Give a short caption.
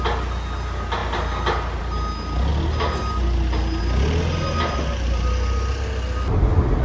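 Propane forklift working in a truck's cargo box, its reversing alarm sounding repeated short beeps over an engine that rises and falls in pitch.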